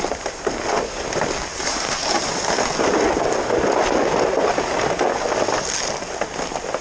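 Boots crunching on snow-covered lake ice at a brisk walking pace, a rapid run of short crunches that grows louder through the middle.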